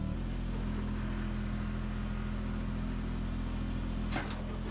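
Scissor lift's engine running steadily, its tone shifting about half a second in. A few knocks near the end.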